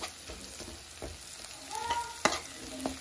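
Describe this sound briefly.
Chopped garlic and ginger sizzling in hot ghee in a metal kadhai, stirred with a spatula that scrapes and knocks against the pan.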